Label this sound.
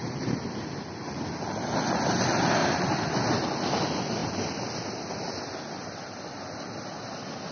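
ocean waves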